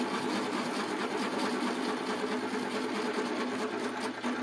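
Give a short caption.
WEN 4225 floor drill press running at about 300 RPM, its 5/8-inch high-speed steel bit cutting through 1-inch hot-rolled steel with a steady hum and a grinding chatter.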